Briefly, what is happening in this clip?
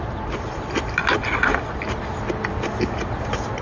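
A crisp crinkle-cut Grillo's lemon pepper pickle slice being bitten and chewed.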